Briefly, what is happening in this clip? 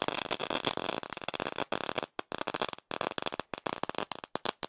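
Crackling strobe pot, a ground firework, crackling.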